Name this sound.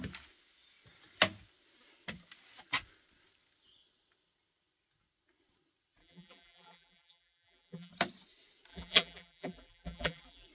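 footsteps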